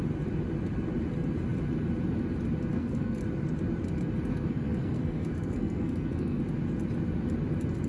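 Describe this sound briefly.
Steady cabin noise of a Boeing 737-900ER in flight, heard from a window seat over the wing: the deep rumble of its CFM56 turbofan engines and rushing airflow, with a faint steady high tone above it.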